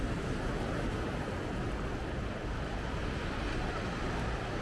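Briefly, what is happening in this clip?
Steady seaside ambience: wind rumbling on the microphone over the wash of the sea against a rock breakwater.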